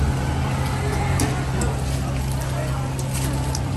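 A steady low engine hum with a few faint light clicks over it.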